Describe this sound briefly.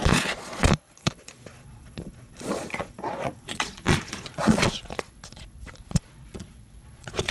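A plastic water bottle being flipped and landing on a wooden surface: several sharp knocks spread through, with lighter clicks and rustling between them.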